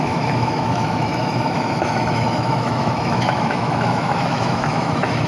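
Gauge 1 live steam Shay locomotive running while pulling a rider: a steady hiss with a few faint, irregular clicks.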